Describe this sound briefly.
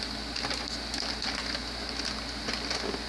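Crinkling and clicking of a plastic model kit's cellophane-bagged parts and cardboard box being handled.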